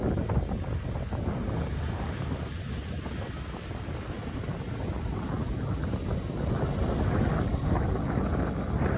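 Wind buffeting the microphone, a loud, continuous rumbling roar that swells slightly toward the end.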